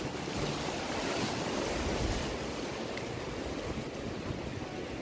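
Surf washing onto a sandy beach, a steady rush of waves that swells a little about one and a half seconds in, with wind buffeting the microphone.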